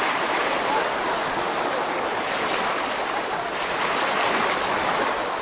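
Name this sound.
sea waves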